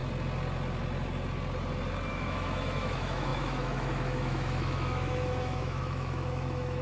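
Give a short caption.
JCB 3DX backhoe loader's diesel engine running steadily as the backhoe digs and loads mud, with a steady whine over it and a few light knocks.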